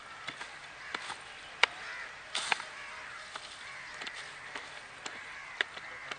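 A wooden stick jabbing and scraping into hard, dry ground at a burrow, giving scattered sharp knocks, the loudest about two seconds in. Birds call faintly in the background.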